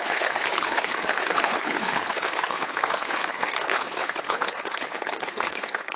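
An audience of many people applauding, a dense steady clatter of hand claps that fades away near the end.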